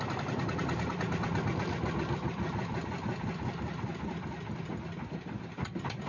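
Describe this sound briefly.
Small wooden fishing boat's engine running steadily under way.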